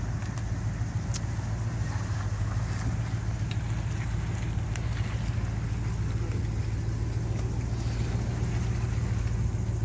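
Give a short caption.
Range Rover Classic's 3.9-litre Rover V8 engine running at low revs as the truck crawls off-road.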